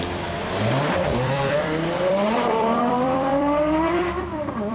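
Aston Martin One-77's 7.3-litre V12 accelerating in a tunnel. Its note rises, shifts up about two and a half seconds in, climbs again, then drops as the throttle is lifted near the end.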